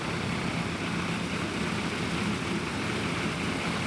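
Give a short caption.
Ilyushin Il-14T's Shvetsov ASh-82T radial piston engine turning its propeller, running steadily on its first ground run after standing idle; a continuous drone with a low hum and no change in speed.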